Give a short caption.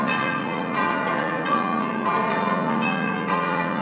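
A peal of large church bells, the eight-bell bell gate ringing together: continuous overlapping strokes over a sustained low hum.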